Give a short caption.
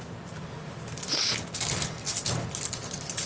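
Bowman Chrome hobby box and its card packs being handled: scattered short taps, rustles and crinkles of cardboard and pack wrappers as the box is opened, the packs taken out and one opened.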